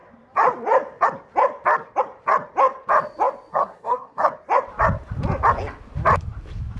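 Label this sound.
dog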